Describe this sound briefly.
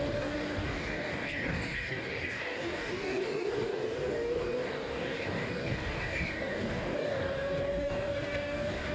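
Racing go-kart's motor heard from the driver's seat during hot laps, whining up in pitch on each straight and dropping back into the corners, several times over, over steady rumbling road and tyre noise.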